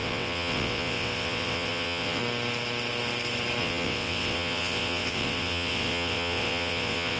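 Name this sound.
TIG welder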